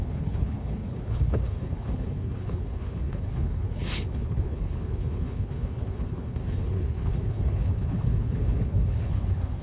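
Steady low rumble of a Honda Element's four-cylinder engine and its tyres on a snow-covered road, heard inside the cabin while driving slowly. There is a low thump a little under one and a half seconds in and a short hiss about three and a half seconds in.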